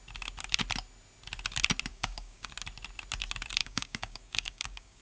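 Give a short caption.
Typing on a Keychron Q60 mechanical keyboard with Drop Holy Panda X tactile switches and Drop Tokyo60 keycaps.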